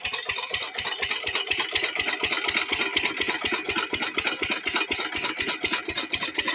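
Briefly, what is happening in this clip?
Kranti single-cylinder diesel pump-set engine running steadily and driving a water pump, with an even, rapid chugging beat.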